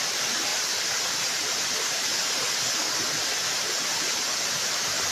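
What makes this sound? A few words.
waterfall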